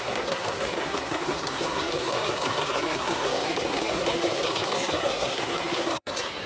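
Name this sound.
tractor engine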